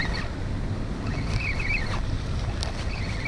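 Wind buffeting the microphone in a steady low rumble, with faint wavering high chirps that come and go three times.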